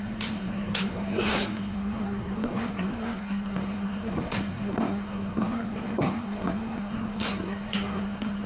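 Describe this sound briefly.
A person eating close to the microphone.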